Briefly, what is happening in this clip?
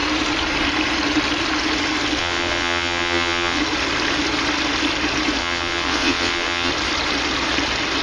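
Water running and splashing steadily through an aquaponics system's grow bed and tank.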